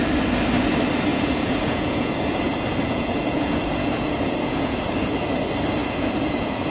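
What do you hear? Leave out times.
JR EF65 electric locomotive approaching and passing while towing Toei Subway 12-600 series cars on a freight delivery move.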